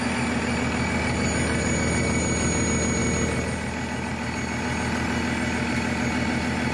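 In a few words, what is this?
diesel engine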